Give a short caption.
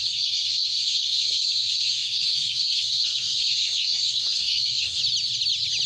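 A large flock of five-day-old Golden Misri chicks peeping nonstop, a dense mass of short, high chirps overlapping with no break.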